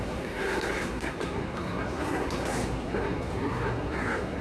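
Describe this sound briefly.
Close-up eating sounds from a large cooked lobster: its shell cracked and torn apart by hand in irregular crackles and clicks, with wet squishing and chewing as the meat is bitten and eaten.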